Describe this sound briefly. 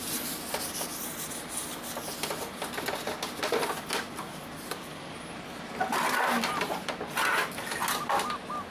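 Gasoline-soaked tissue rubbing and wiping over the parts of a box fan in irregular scrubbing strokes.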